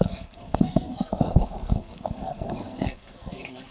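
A series of faint, irregular knocks and taps, with one louder knock about one and a half seconds in.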